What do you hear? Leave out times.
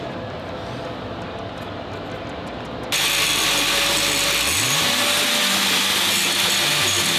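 Grinder grinding a relief into the engine case.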